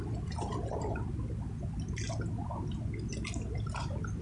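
Fast-flowing floodwater of a swollen river rushing past the bank, a steady low rumble, with a few short faint rustles and clicks on top.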